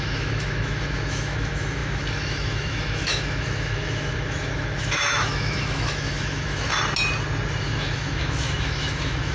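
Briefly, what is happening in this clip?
A spoon stirring thick vegetable-fritter batter in a glass bowl, knocking against the glass in a handful of sharp clinks spread out over the stirring.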